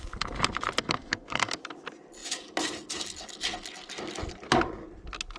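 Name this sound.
knife in mug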